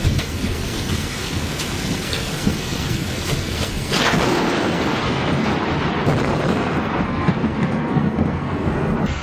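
Thunderstorm with rain falling steadily and thunder rumbling. About four seconds in, a sharp crack of close thunder breaks out and is followed by a louder rolling rumble.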